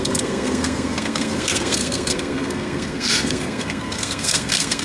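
Aluminium foil around a burrito crinkling and crackling as it is handled and unwrapped while eating, in scattered sharp crackles with a short louder rustle about three seconds in, over a steady low hum.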